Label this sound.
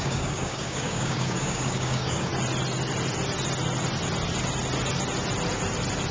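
boat engine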